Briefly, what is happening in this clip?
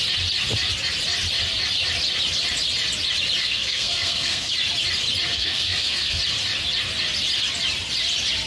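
Rural outdoor ambience: a steady, dense chorus of rapid high-pitched chirping.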